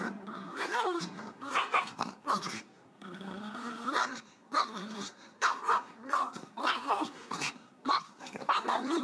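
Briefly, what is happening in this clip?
Two small dogs, a Yorkshire terrier and a Chihuahua–Yorkie mix, growling in a playful tug-of-war over a squeaky toy. The growling goes on almost without pause, broken only by a few short gaps.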